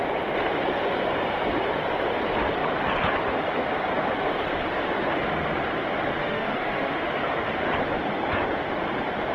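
Steady rushing of a waterfall pouring into a rock pool, with a few faint knocks.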